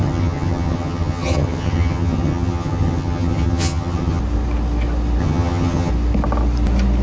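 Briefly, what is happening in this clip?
Steady mechanical hum over a low rumble, with a few light metallic clicks from brass valve core removal tools being turned on the condensing unit's service valves as the Schrader cores go back in.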